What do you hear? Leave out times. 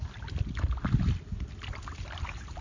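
Hands splashing and sloshing in shallow muddy rice-field water while groping for fish, in irregular bouts, with a few dull low rumbles.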